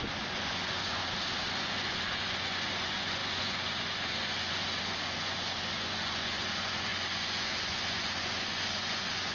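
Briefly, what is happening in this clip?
Steady rushing hiss of fire hose streams over the low drone of fire engines pumping.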